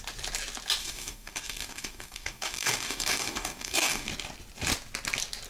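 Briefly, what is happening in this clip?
Silvery foil wrapper of a hockey card pack being torn open and peeled back by hand: irregular crinkling and crackling of the foil.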